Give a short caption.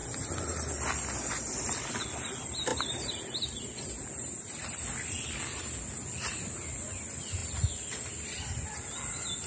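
Woodland ambience: birds chirping in short repeated calls over a steady high-pitched insect drone.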